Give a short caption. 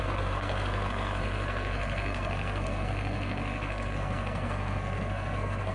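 Belarus 510 tractor's diesel engine running steadily while the tractor pulls a rotary tiller through the field.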